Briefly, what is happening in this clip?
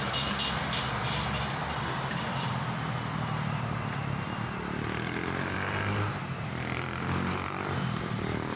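Road traffic: a steady rumble of passing vehicles.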